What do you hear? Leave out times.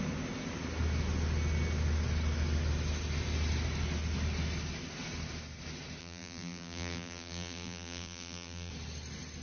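150 kVA CAT diesel generator set running.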